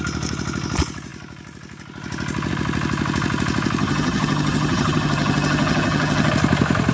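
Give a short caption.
Kubota two-wheel walking tractor's single-cylinder diesel engine chugging while it pulls a plough through wet paddy soil.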